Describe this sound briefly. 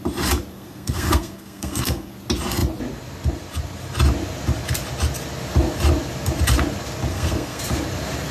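Vintage spokeshave shaving a weathered wooden board held in a vise.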